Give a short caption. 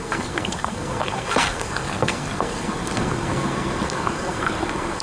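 Kayak gliding on calm water: faint paddle dips and drips, with a few light splashes or knocks now and then.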